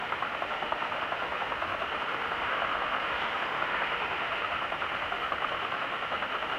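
Ryobi Ultra Power 800 spinning reel being cranked to retrieve a soft lure after the cast: a steady, even, finely ticking whir of the reel's gearing.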